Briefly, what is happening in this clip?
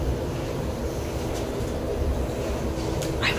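Steady hum inside a moving lift car.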